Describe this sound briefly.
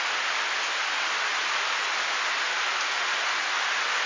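Heavy downpour of rain and hail on roofs, a loud, even, unbroken hiss with no separate strikes standing out.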